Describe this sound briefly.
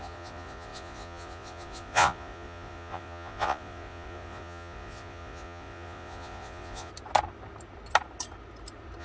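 Sharp metal clicks and clinks from the small steel parts of an antique percussion pistol's lock being taken apart with a screwdriver and by hand: about seven separate clicks at uneven intervals.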